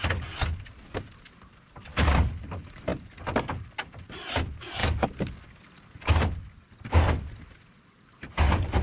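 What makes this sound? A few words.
wooden planks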